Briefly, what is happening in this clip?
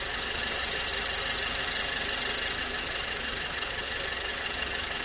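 Nissan Juke Nismo RS's 1.6-litre turbocharged four-cylinder idling steadily, heard close up in the open engine bay.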